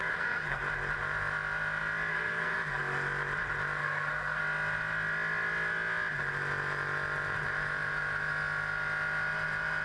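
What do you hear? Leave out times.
LMP3 prototype race car heard from inside the cockpit at speed.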